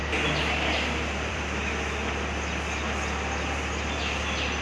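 Chalk scratching and tapping on a blackboard in short repeated strokes as a diagram is drawn, over a steady background rumble.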